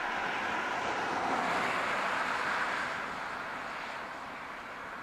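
Steady rushing noise of a vehicle passing on the road.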